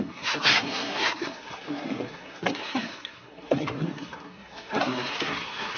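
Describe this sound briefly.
Gusty wind buffeting the microphone over water splashing against the hull of a small boat at sea, in uneven surges.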